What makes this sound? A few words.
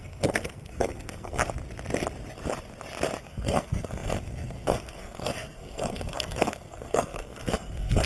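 footsteps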